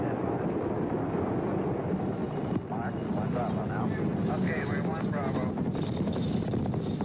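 Saturn V's five F-1 first-stage engines heard from the ground during the climb, a loud, steady low rumble. Faint voices come through it about halfway in.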